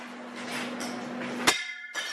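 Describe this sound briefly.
Broken glass clinking faintly.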